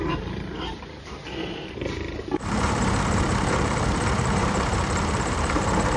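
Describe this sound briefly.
Pigs grunting and squealing in a pen as a boar moves among the sows.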